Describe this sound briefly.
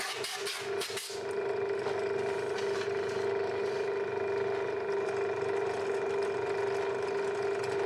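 Bench drill press running with a steady motor hum as its twist bit drills into a square iron tube.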